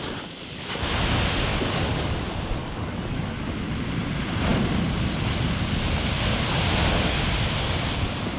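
Sea surf breaking and washing up a shingle beach, with wind buffeting the microphone. About half a second in, the wind rumble comes in and stays louder from then on.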